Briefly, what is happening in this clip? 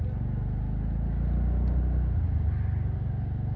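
TVS Ntorq 125 scooter's single-cylinder four-stroke engine running steadily while riding at low speed, a low, even drone with road noise.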